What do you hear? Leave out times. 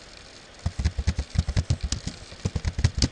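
Computer keyboard keys clicking as someone types, in quick irregular runs broken by a couple of short pauses.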